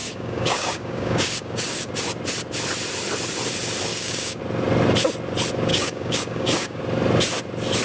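Compressed air hissing from an air compressor's hose in short puffs, two to three a second. About two and a half seconds in it becomes one continuous blast lasting nearly two seconds, then goes back to quick puffs.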